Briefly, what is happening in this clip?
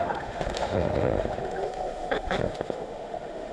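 Scuba divers breathing through their regulators underwater: four loud bursts of exhaled bubbles.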